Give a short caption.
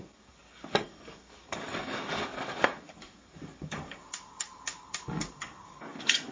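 Glass canning jars, metal lids and an aluminium pressure canner clinking and knocking, many separate sharp clicks as jars are filled, lidded and set into the canner.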